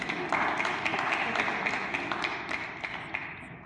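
A roomful of people applauding: a dense patter of hand claps that starts suddenly, holds for a couple of seconds and dies away near the end.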